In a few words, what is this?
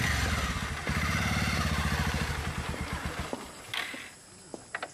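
motorcycle engine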